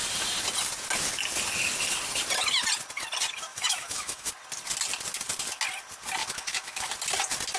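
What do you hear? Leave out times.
Small dog whining in short, high, squeaky cries that bend in pitch, among scattered clicks and clatter of kitchen utensils.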